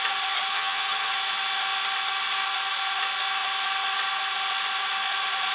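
RepRapPro Huxley 3D printer running a print: a steady mechanical whir with several thin, steady high tones.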